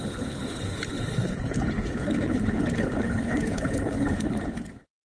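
Underwater sound around scuba divers as picked up by a dive camera: a dense, crackling, bubbling hiss with many small clicks and a few faint steady tones. It cuts off abruptly near the end.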